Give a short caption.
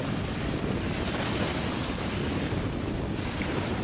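Small waves washing onto a shingle beach.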